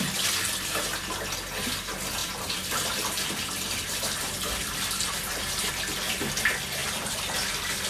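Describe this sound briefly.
Rainwater poured from a bucket into a boat's water-tank filler opening in the cabin floor.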